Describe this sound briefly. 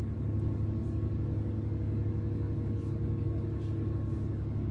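Cabin sound of a DB Class 612 diesel multiple unit under way: its underfloor diesel engine and running gear give a steady low drone, with a few faint clicks from the track.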